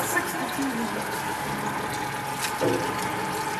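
Water lapping and trickling softly against the hull of a small boat on a calm sea, steady and quiet.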